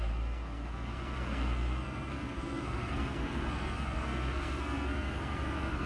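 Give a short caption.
Road traffic: vehicle engines running and passing.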